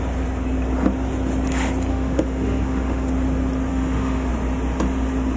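Steady low engine drone from nearby road-construction machinery, with a few light clicks and taps of hand work on the microwave's metal chassis.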